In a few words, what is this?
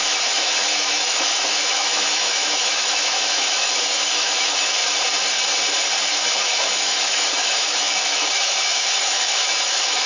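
washing machine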